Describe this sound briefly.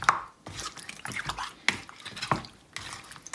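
Silicone spatula stirring chicken pieces through a thick yogurt marinade in a plastic bowl: irregular wet slaps and squelches with sharp clicks.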